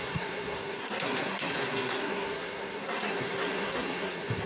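Computer mouse clicking: several short sharp clicks scattered over a few seconds, some in quick pairs, over a faint steady hum.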